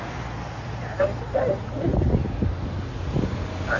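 Lead escort motorcycles approaching slowly, a low steady engine rumble that builds from about halfway through, with faint voices of onlookers and wind on the microphone.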